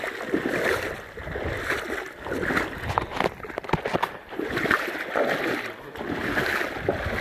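Shallow marsh water splashing and sloshing in uneven swells, as of someone wading through it.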